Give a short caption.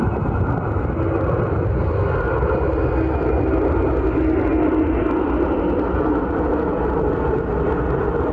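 Continuous roar of a heavy jet's engines as it passes overhead after departure, rough with wind buffeting the microphone.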